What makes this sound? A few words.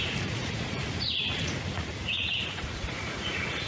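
bird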